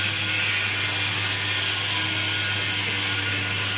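Electric workshop machinery running steadily: a constant low hum under a high hiss and whine, with no starts or stops.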